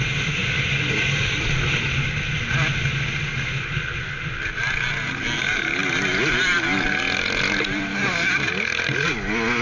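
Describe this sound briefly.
Motocross dirt bike engine heard from on board the bike, revving up and falling back over and over as the rider accelerates, shifts and rolls off for corners.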